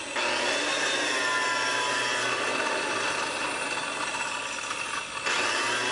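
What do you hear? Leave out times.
Handheld electric circular saw cutting into a concrete slab, scoring tile lines: a continuous high motor whine over a gritty grinding.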